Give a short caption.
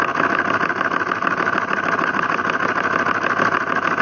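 Small solenoid engine, converted from a Stirling engine, running steadily, its solenoid clicking in a fast even rhythm as it drives a model line shaft through belts and pulleys.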